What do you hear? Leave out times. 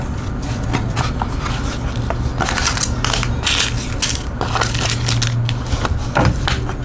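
Close handling noise of a small plastic pocket knife sharpener turned and rubbed between the fingers.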